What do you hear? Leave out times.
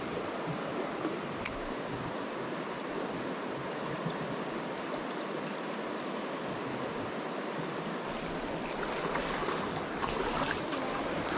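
Steady rush of a small rocky trout creek flowing.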